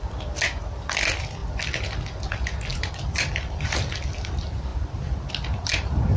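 Hand pruning shears snipping the shoots of a chamaecyparis (false cypress): about five sharp snips a second or two apart, some with a crunch as the twigs and foliage are cut.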